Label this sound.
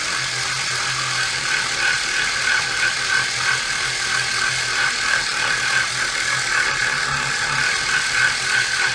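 reciprocating sander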